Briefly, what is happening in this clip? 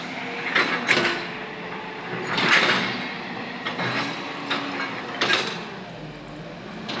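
Tracked JCB excavator's diesel engine running, its pitch rising and falling under hydraulic load.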